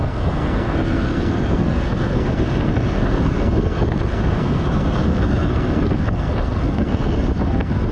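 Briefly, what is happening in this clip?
A vehicle travelling along a road: steady engine and road rumble, with faint engine tones drifting slowly up and down in pitch.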